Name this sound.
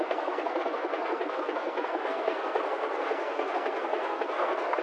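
printing press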